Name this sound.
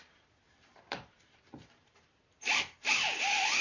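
drill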